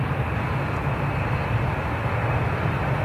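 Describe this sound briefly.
Boeing 737-800 jet engines running at rising power as the airliner begins its takeoff roll. A steady jet noise swells in loudness.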